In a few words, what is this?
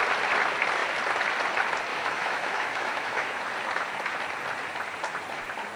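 applause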